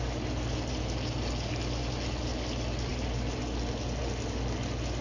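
Beef burger patties sizzling in their grease in a nonstick frying pan on low heat: a steady, even sizzle over a low steady hum.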